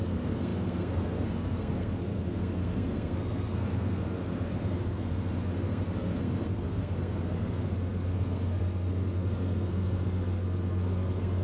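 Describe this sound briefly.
Steady cabin drone of a Grumman Cheetah light aircraft in cruise: its four-cylinder piston engine and propeller running at constant power, a low even hum under the hiss of the airflow, heard from inside the cockpit.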